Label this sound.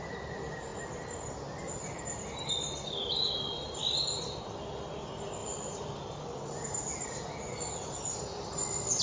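birds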